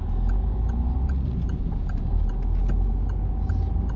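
Peugeot car's engine pulling away in first gear, a steady low rumble heard from inside the cabin. A light regular ticking, about three ticks a second, runs over it.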